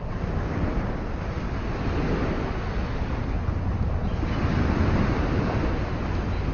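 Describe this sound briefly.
Small waves breaking on a sandy beach.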